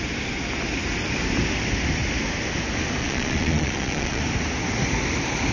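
Steady rush of a waterfall and of shallow river water running over stones.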